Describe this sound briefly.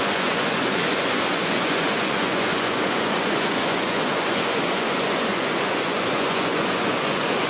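Sea waves washing onto a beach.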